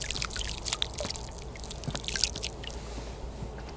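Crumbly wet porridge groundbait dropping from a hand into lake water, a patter of small drips and splashes that thins out after about three seconds.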